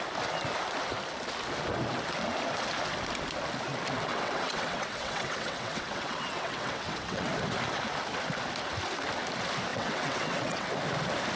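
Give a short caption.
Water sloshing and splashing as a herd of African elephants wades and rolls in a muddy dam, with a few sharper splashes now and then.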